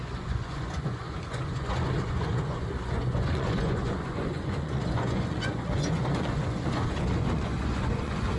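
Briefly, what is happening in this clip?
Diesel engines of a JCB 3DX backhoe loader and an Ashok Leyland lorry running as the lorry pulls up and manoeuvres into place beside the backhoe.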